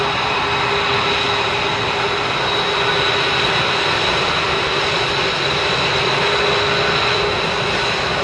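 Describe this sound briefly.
Jet fighter engines running: a steady rush with a high turbine whine.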